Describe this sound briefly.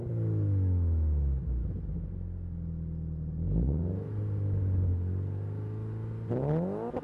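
2015 Scion FR-S's flat-four engine through its TRD cat-back exhaust, idling steadily.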